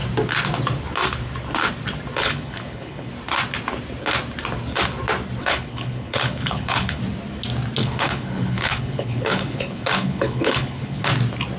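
Close-up chewing of a mouthful of raw, uncooked Doña Elena white rice: hard grains crunching and cracking between the teeth, about two crunches a second with a short pause about three seconds in.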